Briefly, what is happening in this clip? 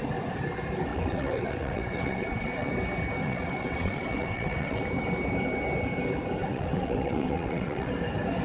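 Steady roar of an airliner's passenger cabin on descent: engine and airflow noise heard from inside.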